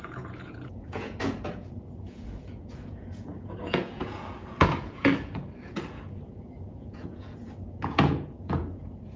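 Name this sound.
pouring coffee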